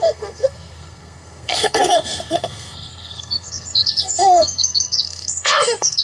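A baby giggling and cooing in short bursts, the loudest just before the end. Birds chirp and trill high above it from about two and a half seconds in, with a quick run of repeated chirps near the end.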